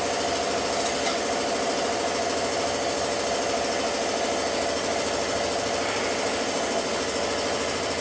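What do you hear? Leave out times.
Steady, even electric hum of a homemade powder-coating oven running with its heating element on, with a couple of faint ticks.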